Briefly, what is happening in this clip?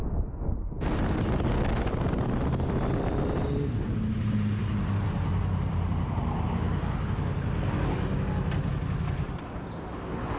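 Yamaha MT-10's crossplane inline-four engine revving up as the bike accelerates.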